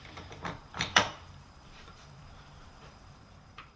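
A few short metallic clicks and knocks as a tool holder is fitted onto a lathe's quick-change tool post, the sharpest just after a second in. A faint low hum follows.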